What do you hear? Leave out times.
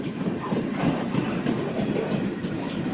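A long freight train of boxcars and centerbeam lumber flatcars rolling past close by: a steady rumble of steel wheels on rail, with scattered sharp clicks and clatter as the wheels pass over rail joints.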